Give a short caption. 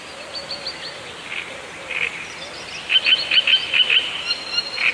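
Great reed warbler singing in a reedbed.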